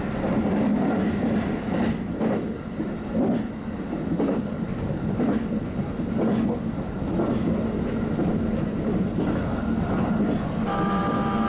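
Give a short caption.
A Senseki-Tohoku Line HB-E210 series hybrid diesel train running, heard from inside, with a steady low drone and the wheels clicking over rail joints.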